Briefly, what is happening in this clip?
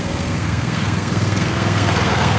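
A small engine running steadily at a constant speed.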